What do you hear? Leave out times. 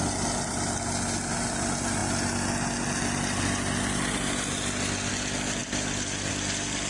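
Fiat 480 tractor's three-cylinder diesel engine running steadily under load, driving a thresher through its PTO.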